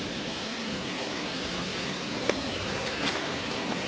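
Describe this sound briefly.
Shallow creek water running over rocks, a steady rushing hiss, with a few soft steps in dry leaf litter.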